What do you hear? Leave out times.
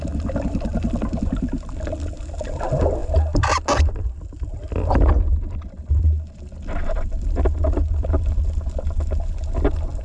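Underwater noise on a diver's action camera: a steady low rumble of water moving past the housing, with scattered sharp clicks and knocks and short stretches of rapid fluttering.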